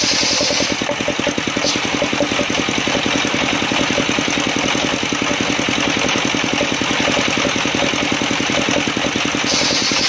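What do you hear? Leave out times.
Engine-driven circular sawmill blade ripping through a coconut trunk, the engine running steadily under load beneath a dense ticking rattle. A high hissing cutting noise fades and returns several times as the feed into the blade varies.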